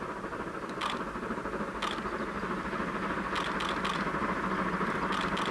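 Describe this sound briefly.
Steam locomotive and its train approaching from a distance, a steady rushing running noise growing louder throughout. Over it, sharp clicks.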